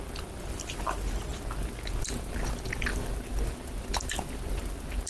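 A dog chewing, heard as faint, irregular crunches and clicks.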